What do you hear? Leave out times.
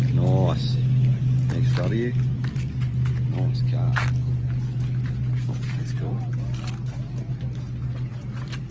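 A vehicle engine running steadily at idle, a constant low hum, with people talking in the background.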